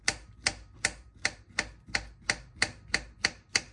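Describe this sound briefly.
Food-prep handling sounds: a snack packet crinkling and tearing.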